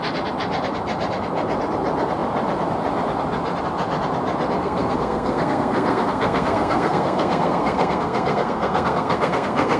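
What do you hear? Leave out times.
A steam locomotive approaching along the line over steady background noise.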